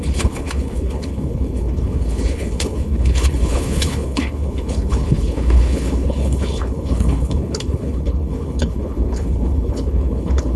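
A person chewing food, with small clicks and crinkles from a clear plastic food container being handled, over a steady low hum inside a car.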